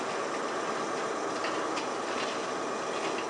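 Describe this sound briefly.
Demolition excavator running steadily, its engine and hydraulics working a crusher attachment into a concrete car-park deck, with a few short cracks of breaking concrete.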